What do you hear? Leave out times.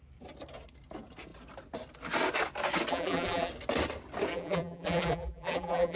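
Metal tool drawers in a truck's storage cabinet sliding shut and another pulled open, with tools and bits rattling and clattering inside.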